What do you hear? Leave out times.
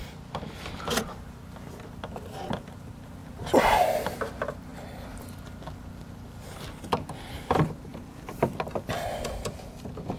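Screwdriver prying at the window-glass clips inside a Jeep Grand Cherokee's front door, making scattered clicks, taps and knocks against the door's plastic and metal.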